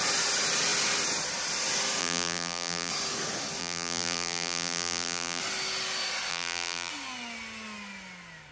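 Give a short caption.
EGO 650 CFM cordless leaf blower running on a retrofitted cheap BLDC motor controller.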